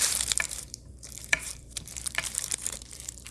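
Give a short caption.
Crinkling and rustling of disposable plastic gloves and plastic wrap while butter is handled and cut and herbs are dropped into a glass bowl, with a few sharp knocks later on.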